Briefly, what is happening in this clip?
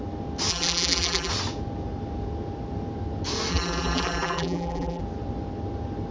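The Rotormast V-22 model's factory retractable landing gear cycling up and down.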